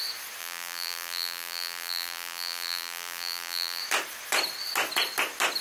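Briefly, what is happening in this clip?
High, steady insect chirping, crickets, over a faint hiss.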